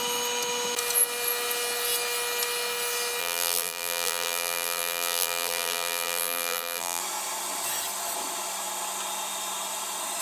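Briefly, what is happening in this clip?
Woodworking machines running with a steady machine hum.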